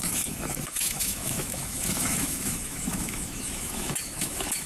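A machete chopping green fodder over a cattle trough: sharp, irregular cuts, a few in the first second, then a pause and two more near the end.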